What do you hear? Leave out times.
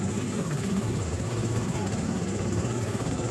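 Engine of a motorized outrigger boat (bangka) running steadily under way, a loud, continuous knocking drone.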